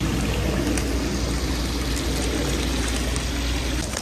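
Steady outdoor background noise: an even hiss with a low rumble underneath that stops abruptly at the end.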